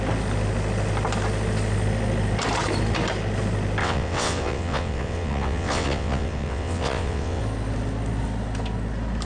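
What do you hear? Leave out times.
New Holland compact excavator's diesel engine running steadily, with frequent short sharp knocks and clatter as the machine works.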